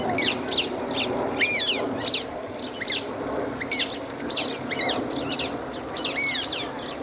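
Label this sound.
bird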